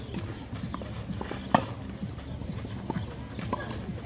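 Tennis rally on a clay court: racket strikes and ball bounces. A single sharp hit about two seconds in is the loudest, with fainter knocks before and after it.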